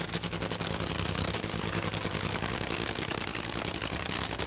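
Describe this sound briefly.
Supercharged nitromethane drag-racing V8 running at a steady idle, its pitch unchanging with no revs.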